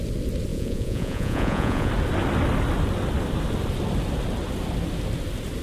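Steady rain with a roll of thunder that comes in about a second in, peaks soon after and dies away near the end.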